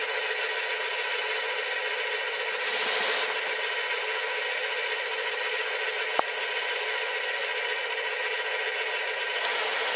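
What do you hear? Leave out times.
Radio-controlled model dump truck's hydraulic pump running with a steady, many-toned whine as the tipper bed raises.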